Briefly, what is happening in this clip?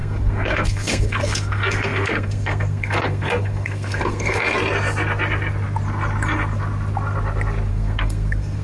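Steel ball rolling, clicking and rattling along the plastic tracks inside a Perplexus Rebel maze sphere as it is turned in the hands: irregular sharp clicks and short rattles, with plastic handling noise.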